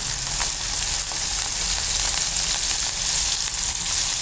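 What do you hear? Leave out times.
Battered pieces deep-frying in hot oil in a small pan, a steady loud sizzle.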